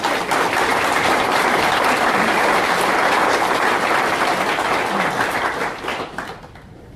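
Audience applauding, loud and sustained, then dying away near the end.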